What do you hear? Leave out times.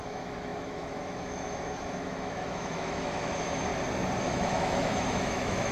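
A class 753.7 'brejlovec' diesel locomotive hauling a freight train up a grade.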